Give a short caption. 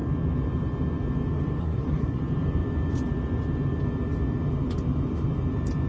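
Airliner jet engine and rushing air heard from inside the cabin during the climb after takeoff: a steady deep drone with a few faint steady whining tones over it.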